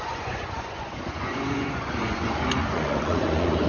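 Engine and road noise from a vehicle riding through town traffic, a steady low rumble that grows slowly louder, with a faint voice in the middle.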